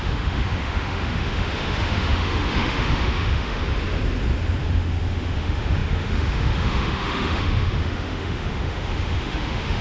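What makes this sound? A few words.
ocean waves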